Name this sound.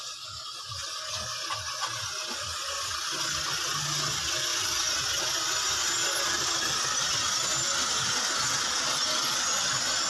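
tractor engine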